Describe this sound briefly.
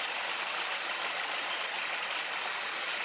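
Vintage aircraft piston engine starting.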